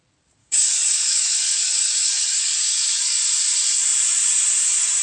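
Compressed air at 90 psi suddenly starts rushing through a venturi vacuum adapter under a second in, a loud steady hiss as the tool begins drawing vacuum on the cooling system.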